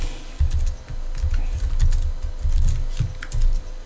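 Typing on a computer keyboard: an uneven run of keystrokes, each a dull thump with a faint click on top.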